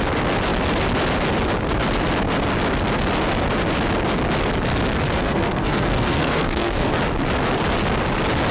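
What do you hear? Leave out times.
Loud, steady rush of wind buffeting the microphone at an open window of a moving passenger train, mixed with the running noise of the train on the rails.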